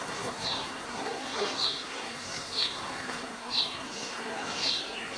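A small bird chirping again and again: short, high chirps that fall in pitch, about one a second, faint, over a steady low hum.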